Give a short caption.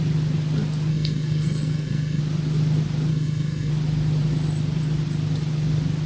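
A steady low hum.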